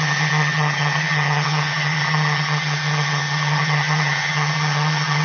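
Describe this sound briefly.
Electric cutter motor of a Jensen Micro-Dial key code machine running steadily with a constant hum, without cutting into the key.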